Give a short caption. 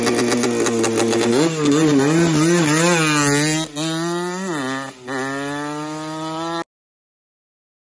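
Yamaha 125ZR two-stroke single-cylinder engine, tuned with a DT-spec piston and fitted with a barrel exhaust, revving loudly as the bike rides off.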